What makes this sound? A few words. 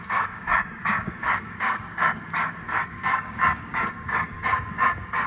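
model locomotive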